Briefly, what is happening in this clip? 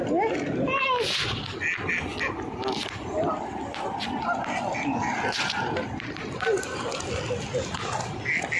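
Ducks and geese calling on the water, with quacks scattered through, mixed with a young child's voice and short knocks and clicks.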